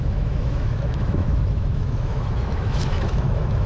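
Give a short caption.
Steady low rumble of wind buffeting a bicycle-mounted action camera's microphone while riding, mixed with road noise. A few sharp clicks and rattles come through.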